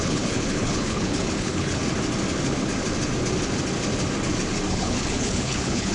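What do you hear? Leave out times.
Electric drum-type drain-cleaning machine running steadily, its motor humming as the cable turns in a grease-clogged floor drain line.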